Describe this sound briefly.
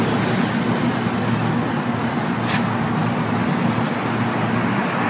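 A steady low mechanical hum.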